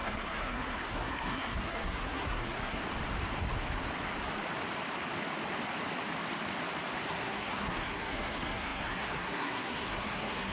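A small mountain creek's water running steadily, an even rushing hiss. A low, uneven wind rumble on the microphone during the first half.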